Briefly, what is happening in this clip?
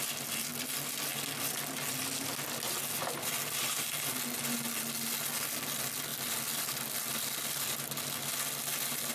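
Thin disposable plastic gloves crinkling and rustling as hands wrap a rice ball in a kale leaf and handle a cabbage leaf.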